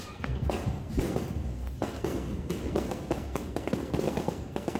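Fireworks and firecrackers going off in a rapid, irregular string of overlapping bangs and crackles, with one sharp bang about a second in.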